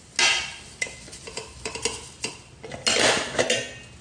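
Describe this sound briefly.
Slime with foam beads being stretched, squished and kneaded by hand in a glass dish: crackling, crunching and sticky squishes, with scattered sharp knocks and clicks against the glass. Several louder crunches stand out.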